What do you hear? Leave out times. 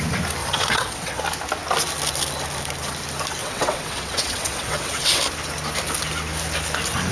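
Two Welsh Terrier puppies play-fighting and digging in sand: scuffling and panting, with scattered small knocks.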